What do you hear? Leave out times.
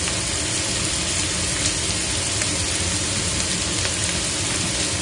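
Diced onion sizzling in olive oil in a frying pan: a steady frying hiss with fine crackling.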